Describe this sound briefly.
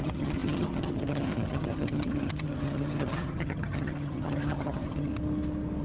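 Garbage truck running, with a steady whine and scattered knocks and rattles throughout.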